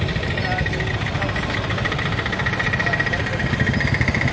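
An engine running steadily: a low rumble with a steady high-pitched tone above it.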